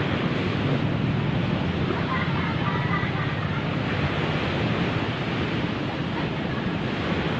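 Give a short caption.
Steady rushing noise of wind and surf at the shore, with no distinct events.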